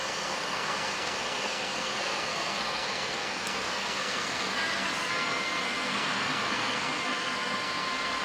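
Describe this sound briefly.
Jet engine and airflow noise heard from inside a jet trainer's cockpit in flight: a steady rush.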